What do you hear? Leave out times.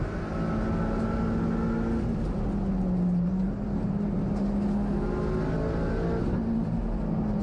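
Turbocharged race car engine heard from inside the cabin at full throttle, its revs climbing and dropping again and again through gear changes.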